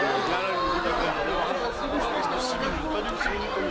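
Many people talking at once: overlapping chatter of a group of voices, with no single speaker standing out.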